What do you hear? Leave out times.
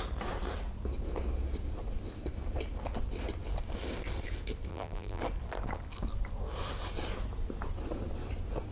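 A person chewing and crunching food, with many short, sharp clicks and crackles scattered throughout.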